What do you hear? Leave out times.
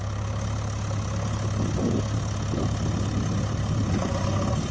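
Dubbed-in truck engine sound running steadily.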